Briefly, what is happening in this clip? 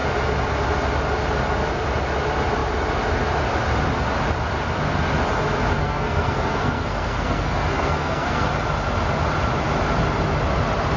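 Alstom NS-93 rubber-tyred metro train running, heard from inside the car: a steady rumble with a motor whine that slowly falls in pitch.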